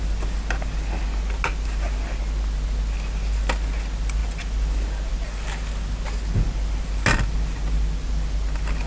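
Scattered light clicks and taps of hard plastic model parts being handled and pressed together, as a plastic radiator housing is pushed onto its pegs under a model Spitfire wing to test the fit. Two of the clicks are sharper, one about one and a half seconds in and one past the middle, over a steady low hum.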